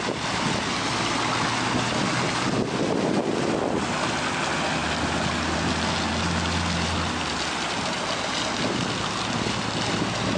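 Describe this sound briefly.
Fountain jets spraying and splashing into a shallow pool, a steady rushing of water, with a low engine hum of road traffic underneath at times.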